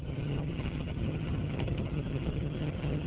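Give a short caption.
Yamaha XT1200Z Super Ténéré's parallel-twin engine running under way, picked up through an open-backed camera housing.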